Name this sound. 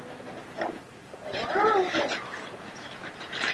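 paper rustling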